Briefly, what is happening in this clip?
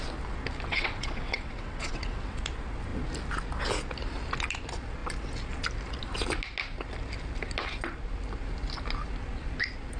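Close-miked eating of roasted beef marrow bones: chewing and biting, with many sharp clicks scattered throughout and a few longer noisy stretches.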